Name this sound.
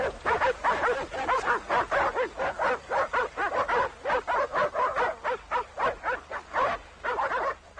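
dog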